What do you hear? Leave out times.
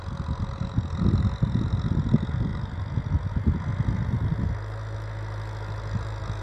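Kubota M6040 SU tractor's diesel engine running steadily as it pulls a plough through the soil.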